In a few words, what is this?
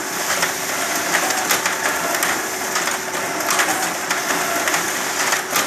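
photocopier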